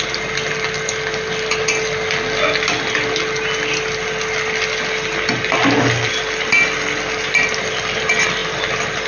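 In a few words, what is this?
frying food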